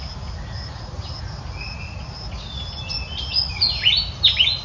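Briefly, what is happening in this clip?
Outdoor ambience: a steady high insect drone over a low rumble.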